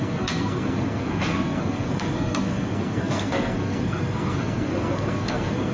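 Metal bench scraper cutting through bread dough and striking the granite counter: a series of sharp, irregular clicks over steady low background noise.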